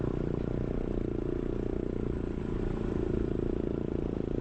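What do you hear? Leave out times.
SYM Cruisym 250 scooter's single-cylinder engine running steadily at low speed, with its tyres rolling over a rough, loose gravel track.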